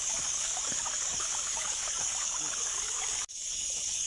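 Spring water running out of a pipe and splashing, with a steady high hiss over it. The sound drops out for an instant about three and a half seconds in, and the splashing comes back fainter.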